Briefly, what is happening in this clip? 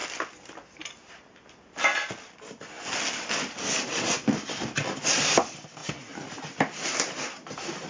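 Plastic wrapping crinkling and foam packing rubbing and scraping as parts are handled and pulled out of a box, with scattered small knocks throughout.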